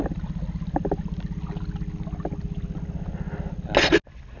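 A hooked redfish splashing at the surface beside the boat, with one short, loud splash about four seconds in, over a steady low pulsing rumble.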